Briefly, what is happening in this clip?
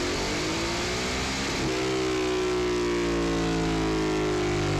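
Yamaha Super Ténéré's 1200 cc parallel-twin engine, breathing through Arrow exhausts, run on a rolling-road dyno.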